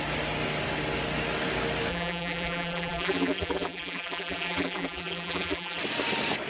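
Pressure washer running with a steady drone, cutting off abruptly about three seconds in; after that, scattered knocks and clatter.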